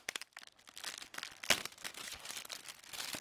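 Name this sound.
shrink wrap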